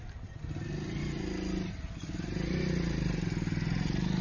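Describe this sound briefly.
Small commuter motorcycle approaching and passing close by.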